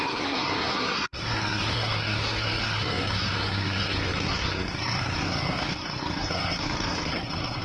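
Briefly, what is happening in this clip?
A Kubota DC-68G combine harvester runs steadily while its unloading auger pours grain into a trailer.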